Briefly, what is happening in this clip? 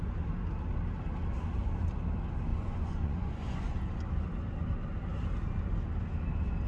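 Steady low rumble of road and engine noise inside the cabin of a moving vehicle.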